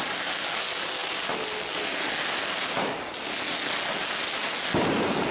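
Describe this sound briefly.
Fireworks going off in the street.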